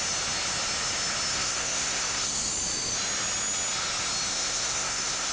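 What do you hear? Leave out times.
A homemade automatic bandsaw blade sharpener runs, its grinding wheel giving a loud steady hiss with a thin high whine.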